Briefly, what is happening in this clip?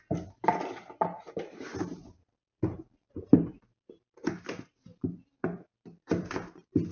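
Sealed trading-card boxes being unwrapped and opened by hand: plastic wrap tearing and crinkling, with cardboard lids and foam inserts handled, in short separate bursts and two longer stretches of rustling.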